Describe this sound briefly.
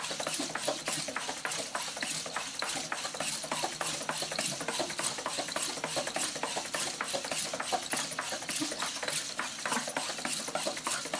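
Oncilla quadruped robot trotting: a rapid, continuous mechanical clatter from its leg actuators, joints and footfalls.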